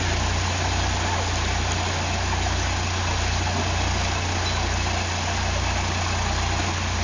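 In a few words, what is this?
boat engine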